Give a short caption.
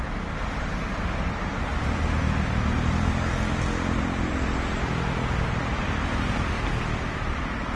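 Steady roar of dense road traffic from a busy highway, mixed with a departing jet airliner climbing away.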